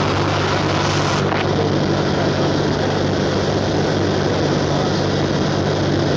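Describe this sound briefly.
Cessna 172's piston engine and propeller droning steadily inside the cabin, mixed with wind noise.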